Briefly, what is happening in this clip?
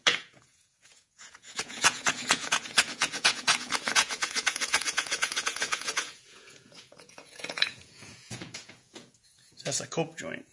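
Hand tool cutting wood on a workbench: a few separate knocks of wood on wood.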